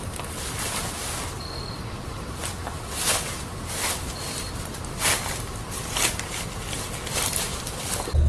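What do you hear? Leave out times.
A person's footsteps, walking in uneven runs with short pauses between.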